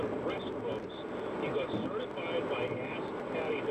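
Indistinct talk from a car radio playing inside a moving car's cabin, over steady road noise.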